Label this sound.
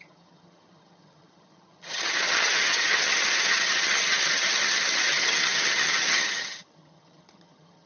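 food chopper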